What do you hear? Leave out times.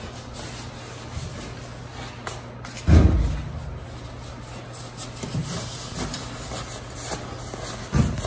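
Fiberglass insulation panels with a white facing being pushed into a steel garage door and smoothed flat by hand: rustling and rubbing throughout, over a steady low hum. Two dull thumps stand out.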